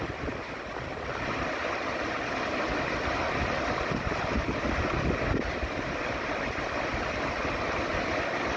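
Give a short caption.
Shallow rocky stream rushing over boulders in small rapids: a steady rush of white water.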